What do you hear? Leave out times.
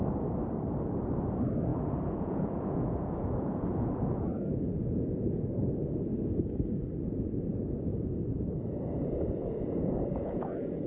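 Whitewater rapids rushing loud and close around a kayak, a steady, dull-sounding rush of churning water.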